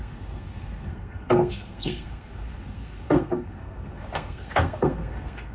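A series of short knocks and clatters of household objects being handled and set down, about eight of them at irregular intervals, the loudest near the middle and near the end.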